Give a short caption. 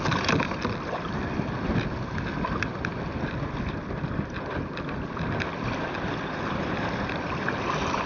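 Strong wind buffeting the microphone over choppy water lapping and splashing against a kayak hull.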